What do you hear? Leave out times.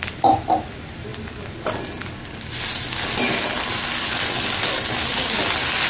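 Potatoes and drumsticks frying in a metal kadai, with a few light knocks and clicks of utensils on the pan while poppy seed paste is added.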